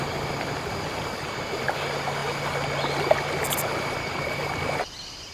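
Water rushing and splashing around the wheels of a jeep driving through a shallow river, a steady wash of noise that cuts off suddenly about four and a half seconds in.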